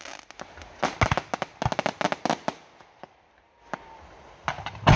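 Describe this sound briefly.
Fireworks display: aerial shells going off in rapid volleys of sharp bangs and crackle.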